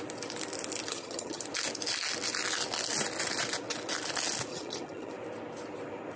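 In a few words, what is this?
plastic wrapper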